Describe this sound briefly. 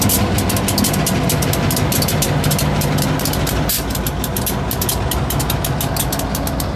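Diesel freight locomotives passing close by, engines running with a steady drone.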